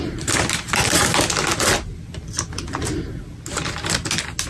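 Small plastic bags of diamond-painting drills crinkling and clicking as they are handled, in quick irregular clicks, in two spells with a pause in the middle.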